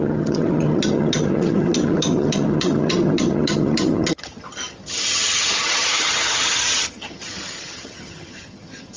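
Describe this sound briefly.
An angle grinder grinding the steel head of a double-bit axe.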